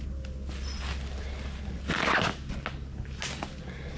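Footsteps through undergrowth and dead leaves: a few faint steps, then a short burst of louder rustling and cracking about halfway through, followed by a couple of single snaps.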